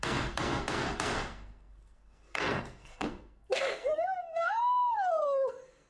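Sharp metal-on-wood knocks as a chisel-like tool is struck down onto plastic-coated wire on a wooden board, trying to cut through it: five quick knocks in the first second and a half, then a few more around three seconds in. Then a woman gives a long, wavering, high-pitched 'hmmm' that rises and falls.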